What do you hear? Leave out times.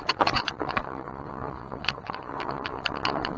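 Mountain bike ridden along a dirt trail: tyres rolling over dirt and stones, with the chain and frame clattering and rattling over bumps.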